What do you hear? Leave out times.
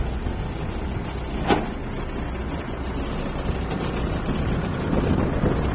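Diesel engines of a trailer concrete pump and a ready-mix truck running steadily.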